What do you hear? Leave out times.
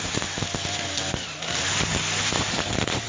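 40cc-class two-stroke backpack brush cutter running at cutting speed, its cutting head slashing through thick grass and weeds with a rapid, irregular crackle of sharp ticks over the engine's drone.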